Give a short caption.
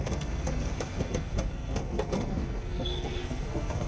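Screwdriver clicking and scraping against the bare steel inner panel of a Mahindra MM550 jeep door in irregular sharp ticks, over a loud steady low rumble.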